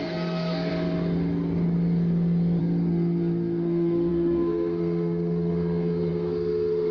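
Amplified electric guitar holding long, droning notes that change pitch every couple of seconds.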